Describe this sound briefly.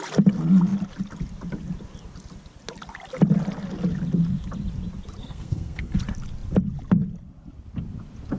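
Canoe paddling.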